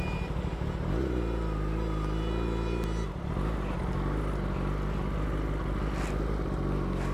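Kawasaki Ninja ZX-10R's inline-four engine running at low revs as the bike slows and rolls along at low speed. The engine note shifts a little past half a second in and dips briefly near the middle. A few sharp clicks sound in the second half.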